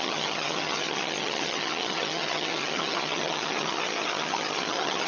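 Small forest stream running over rocks: a steady rush of water.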